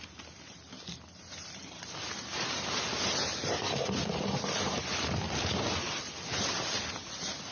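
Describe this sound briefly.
Footsteps crunching through thick dry bamboo leaf litter, with leaves and stems rustling and crackling as they brush past.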